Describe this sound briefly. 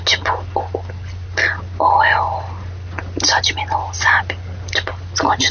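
Close-miked ASMR mouth sounds: a whispered 'tuc tuc' repeated in quick clicky runs, mixed with soft brushing of a makeup brush over the camera lens.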